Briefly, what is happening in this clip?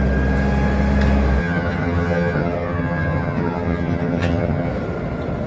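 Forklift's engine running as it drives, its pitch rising and falling with the throttle, together with a whine that follows the engine speed.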